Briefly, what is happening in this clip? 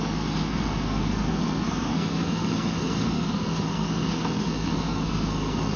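JCB backhoe loader's diesel engine running steadily while the backhoe arm digs into the bank.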